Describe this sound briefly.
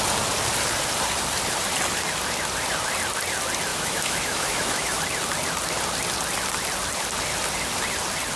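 Heavy rain beating on a car, heard from inside the cabin as a dense hiss with many small drop hits.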